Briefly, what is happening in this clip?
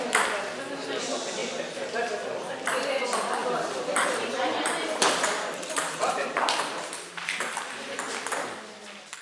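Table tennis balls clicking off paddles and tables in a rally of quick, irregular hits, over indistinct chatter of people in a sports hall.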